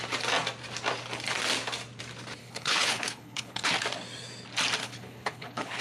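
Aluminium foil crinkling and rustling in irregular bursts as foil packets are pulled open.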